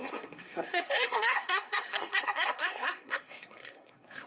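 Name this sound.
laughter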